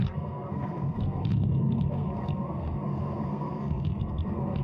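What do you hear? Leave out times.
Wind buffeting the microphone of a camera mounted on a road bike moving at speed in a group ride, a heavy unsteady rumble mixed with road noise, with a few light clicks and rattles from the bike.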